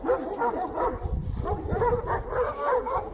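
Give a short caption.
Kangal shepherd dogs barking and yelping excitedly, many short calls overlapping one after another.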